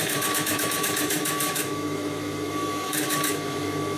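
Industrial sewing machine stitching a cap's visor seam through thick winter fabric, a fast even ticking about nine stitches a second. It runs for about two seconds, stops, then runs again briefly, with a steady motor hum throughout.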